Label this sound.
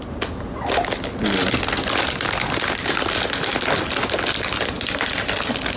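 snack bag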